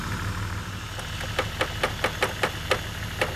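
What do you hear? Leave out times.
A 2003 Jeep Grand Cherokee engine cranks briefly, starts and runs at a steady idle, with two stretches of rapid clicking.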